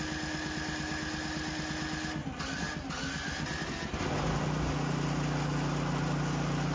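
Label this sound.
small engine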